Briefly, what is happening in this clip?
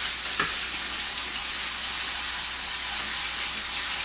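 Kitchen faucet running water over dried black beans in a stainless-steel colander in the sink.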